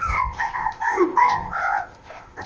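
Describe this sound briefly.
Rottweiler puppies whining and squealing: many short, high, sliding calls in runs.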